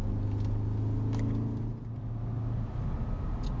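Porsche Cayenne Turbo's twin-turbo V8 heard from inside the cabin under hard driving on a race track. Its note holds steady for about two seconds, then dips briefly and comes back rougher, with road and tyre noise underneath.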